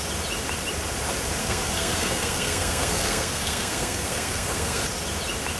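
Woodland ambience: a steady background hiss and low rumble, with a distant bird repeating a short call about every two seconds, a quick rising note followed by three short chips.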